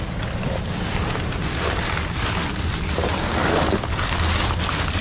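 Clear plastic trash bag rustling and crinkling as gloved hands work it open, busiest and loudest about three and a half seconds in. A steady low rumble of wind on the microphone runs underneath.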